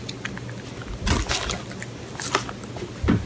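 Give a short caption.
A Morkie (Maltese–Yorkshire terrier cross) chewing corn nuts.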